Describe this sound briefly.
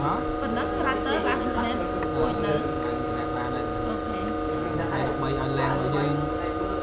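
Steady electrical hum made of several fixed tones, with faint voice-like sounds coming and going in the background.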